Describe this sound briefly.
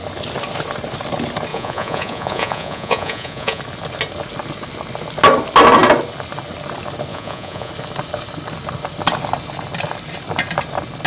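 Stainless steel stockpot and its lid clanking in a few sharp metal knocks as the pot is opened and food is added.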